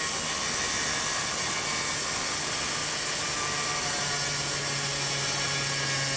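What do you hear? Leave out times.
Ryobi angle grinder fitted with a circular-saw blade running continuously as it cuts into the wooden stem of a boat, its motor pitch wavering slightly under the load.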